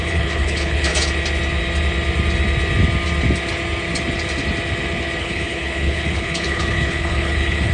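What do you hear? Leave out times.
Tow truck's engine running steadily, with scattered metallic clinks and rattles of tow chains being hooked and handled.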